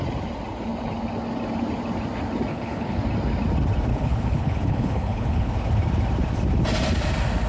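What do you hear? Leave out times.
Diesel trucks driving slowly past, engines running.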